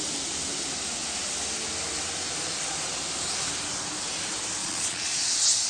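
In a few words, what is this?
fountain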